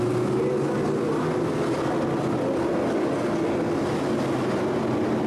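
Race car engines running, a steady mechanical drone with a slightly wavering pitch.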